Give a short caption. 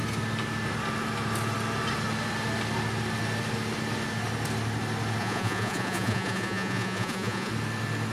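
Heavy diesel road-construction machine engine running steadily at a constant speed.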